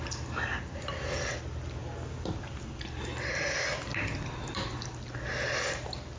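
Sauced noodles being stirred and tossed with wooden utensils in a ceramic bowl, making soft wet swishes in a couple of swells. There are two sharp clicks of a utensil on the bowl a little past halfway.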